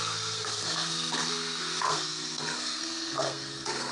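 Chopped tomatoes and onions sizzling steadily as they sauté in oil with no water added, stirred in a metal kadai with a metal spoon; the spoon scrapes against the pan several times.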